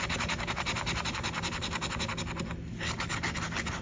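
The coating of a scratch-off lottery ticket being scraped away in rapid back-and-forth strokes, about eight to ten a second, with a short break near three seconds in.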